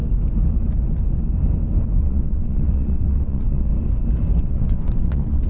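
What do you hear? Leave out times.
Shinkansen bullet train running, a steady, unbroken low rumble with a faint high whine above it.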